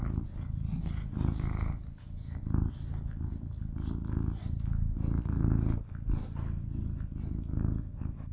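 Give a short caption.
Contented cat purring steadily, the purr swelling and easing with each breath.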